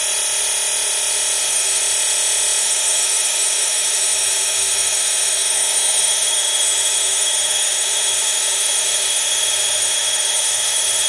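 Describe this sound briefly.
Hydraulic pump of an RC hydraulic excavator model, driven by its electric motor, running steadily with a high, even whine as it circulates oil.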